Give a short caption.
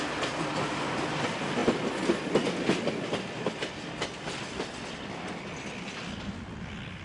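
Small motor rail trolley towing a flat wagon, running along the track.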